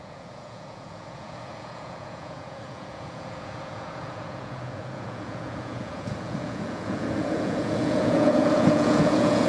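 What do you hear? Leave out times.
Class 170 Turbostar diesel multiple unit approaching, passing over the level crossing and going away.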